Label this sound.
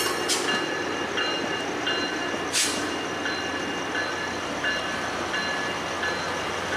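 passenger train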